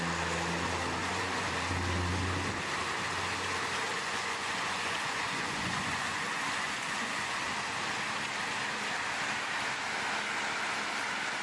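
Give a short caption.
Heavy rain mixed with hail pouring down in a steady hiss.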